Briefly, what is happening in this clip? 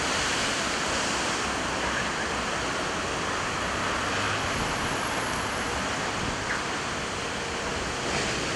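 Heavy sea surf breaking against a rocky shore and sea wall: a continuous wash of white water that swells louder now and then as bigger waves hit.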